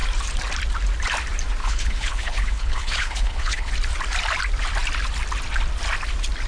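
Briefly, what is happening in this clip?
Aquarium water trickling and bubbling in many small, irregular splashes, over a steady low hum.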